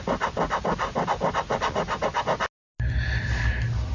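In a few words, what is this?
scratch-off ticket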